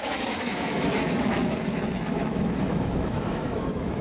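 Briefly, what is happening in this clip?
Single-engine F-16 Fighting Falcon jet flying past, its engine noise loud and steady.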